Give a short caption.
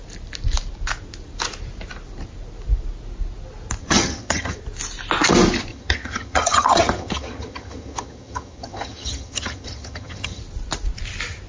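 Soft modelling clay squeezed and pulled apart by hand, giving runs of sticky crackling and tearing sounds.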